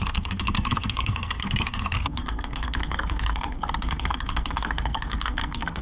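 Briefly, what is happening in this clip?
Continuous typing on a succession of mechanical keyboards.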